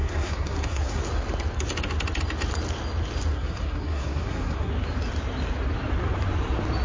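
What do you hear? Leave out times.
RC scale crawler working up a steep forest slope, its tyres crackling over dry leaves and twigs.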